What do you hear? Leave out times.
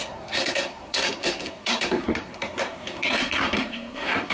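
Plastic clicks and clatter of an HP 135A toner cartridge being pushed into an HP LaserJet M209dwe laser printer and seated.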